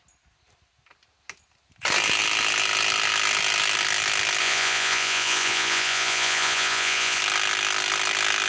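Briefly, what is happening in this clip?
Milwaukee M12 Fuel Stubby Gen 1 cordless 3/8-inch impact wrench hammering at full output as it tries to drive a bolt into a wooden log.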